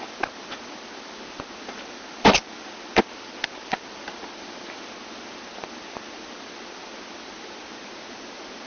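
Steady microphone hiss with a few short, sharp knocks scattered through it, the loudest a quick double knock about two and a half seconds in.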